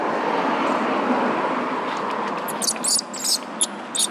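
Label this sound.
monkey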